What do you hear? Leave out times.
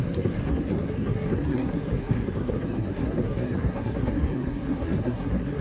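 Automatic tunnel car wash heard from inside the car's cabin: water jets spraying and wash brushes scrubbing over the windshield and body, a loud steady rumble with a hiss of spray.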